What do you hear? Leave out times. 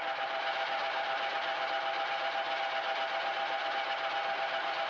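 Farm grinding mill running steadily as it grinds feed into a sack, giving a constant high whine over an even grinding noise.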